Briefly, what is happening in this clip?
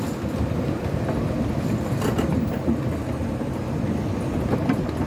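Miniature railway carriage running along the track: a steady rumble of wheels on rail, with irregular clicks as the wheels pass over the rail joints.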